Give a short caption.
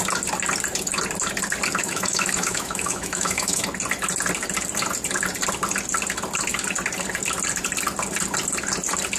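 Kitchen faucet turned on and left running, a thin stream splattering steadily into a stainless steel sink of dishes.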